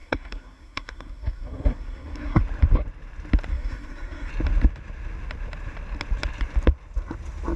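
Wind buffeting a camera microphone aboard a sailing yacht under way, a heavy low rumble broken by many sharp knocks and clicks.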